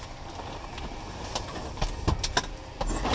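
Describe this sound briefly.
Clicks, knocks and thumps in a Cessna 172's cabin as the front-seat occupants move about.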